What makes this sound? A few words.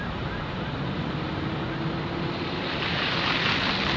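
wind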